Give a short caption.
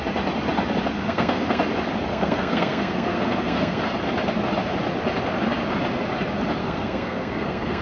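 Two freight trains hauled by electric locomotives passing each other in opposite directions, a steady running noise of locomotives and wagons on the rails.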